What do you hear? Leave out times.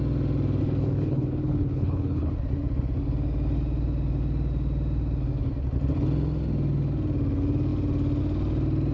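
Ducati Monster 1100 EVO's air-cooled L-twin running through a Termignoni exhaust.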